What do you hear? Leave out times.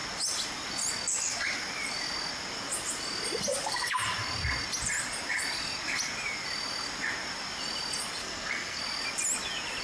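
Birds calling and chirping over a steady, pulsing insect trill.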